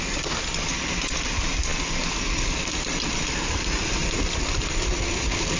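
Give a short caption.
Mountain bike riding over a loose, rough dirt trail: tyres crunching on the surface and the bike rattling in many small irregular clicks and knocks.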